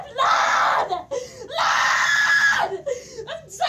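A woman screaming: two long screams about half a second apart, the second longer, with shorter broken cries around them.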